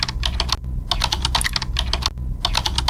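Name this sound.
clicking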